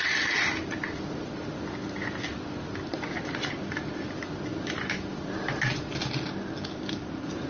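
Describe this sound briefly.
Small toy cars being handled and turned over in the hands: faint scattered clicks and light knocks.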